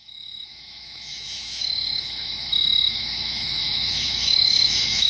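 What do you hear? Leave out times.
Night chorus of crickets chirping in a dense, steady, high-pitched drone.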